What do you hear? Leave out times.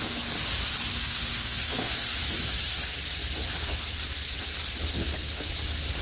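Oxy-acetylene welding torch flame hissing steadily while filler rod is fed into a weld on sheet steel.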